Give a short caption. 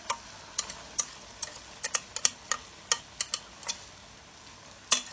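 Mashed purple yam paste hitting a wok of hot peanut oil, sizzling.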